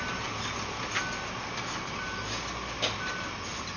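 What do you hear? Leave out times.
Gas pump dispenser running while a car's tank fills, a steady mechanical hum.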